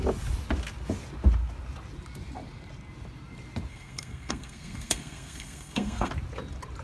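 Scattered light knocks and clicks with low thumps from moving about aboard a moored fibreglass boat, with a heavier thump about one and a half seconds in.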